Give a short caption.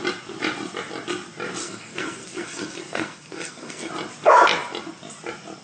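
A hog dog baying at a group of hogs.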